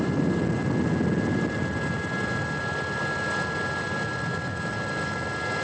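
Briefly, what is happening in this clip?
Helicopter running: a dense low rumble with several steady high-pitched whines over it.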